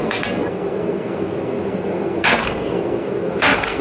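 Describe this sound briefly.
Hand hammer striking red-hot san mai steel on an anvil.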